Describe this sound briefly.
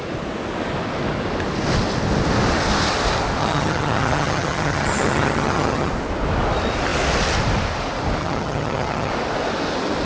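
Sea waves washing against rocks.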